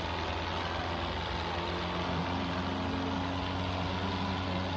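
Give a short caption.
Diesel tractor engines running hard under full load as two tractors pull against each other in a tug of war, the Mahindra Arjun 555 smoking heavily.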